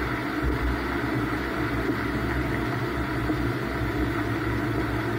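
BMW M2 engine running steadily at low, constant revs with no revving.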